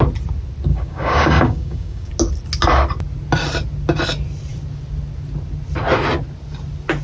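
Diced fruit being scraped off a wooden cutting board into a small ceramic bowl: a few short scrapes, with light clicks and taps of a spoon in between.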